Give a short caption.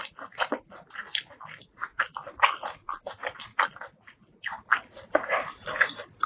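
Close-miked eating sounds: a person chewing and biting handfuls of rice mixed with spicy tomato fish paste curry and boiled vegetables, with a rapid, irregular run of wet, crunchy mouth clicks.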